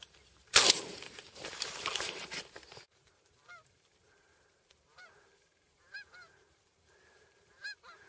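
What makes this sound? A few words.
shotgun, goose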